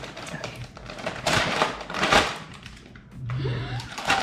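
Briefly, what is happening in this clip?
Foil bag crinkling and crackling as it is pulled and torn open by hand, in irregular bursts of rustle.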